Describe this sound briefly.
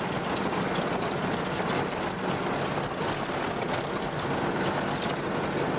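Cabin noise of a vehicle driving on a sandy dirt track: a steady engine drone and tyre rumble, with small rattles and knocks throughout.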